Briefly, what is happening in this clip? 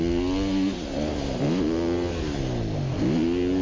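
125cc two-stroke motocross bike at full race pace, its engine revving up and dropping off again and again as the rider works the throttle and gears through the track's sections, heard from the rider's helmet.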